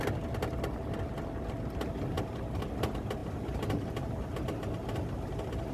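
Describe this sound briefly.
Golf cart driving along a paved path: a steady low rumble from the ride.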